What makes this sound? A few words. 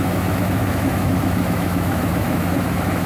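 jeep engine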